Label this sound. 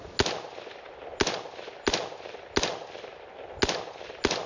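rifle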